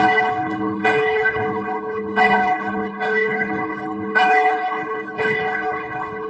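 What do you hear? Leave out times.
Church bell in a wooden bell tower ringing in a steady, even rhythm, each stroke's ring carrying on under the next.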